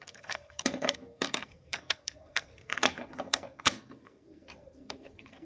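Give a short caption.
Sharp plastic clicks and knocks from a cassette being loaded into a 'Super USB Cassette Capture' portable cassette player and its door being shut.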